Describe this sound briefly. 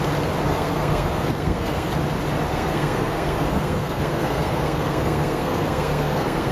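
Small fountain jets splashing into stone ponds, a steady rain-like hiss of falling water, with a steady low hum under it.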